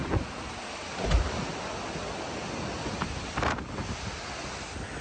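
Strong storm wind buffeting the microphone: a steady rush with low thumping gusts, the heaviest about a second in.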